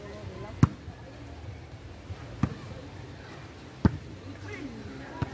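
Volleyball struck by hand during a rally: a series of sharp slaps roughly every one and a half seconds, the loudest about half a second in, with faint voices in the background.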